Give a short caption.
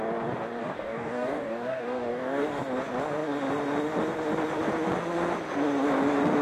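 Honda CR125's two-stroke single-cylinder engine, heard from the rider's own helmet, revving up and down as the bike is ridden.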